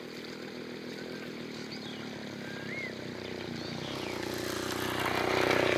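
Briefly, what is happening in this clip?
A motor vehicle's engine passing by.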